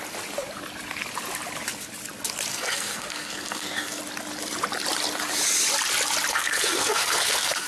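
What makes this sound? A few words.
fish splashing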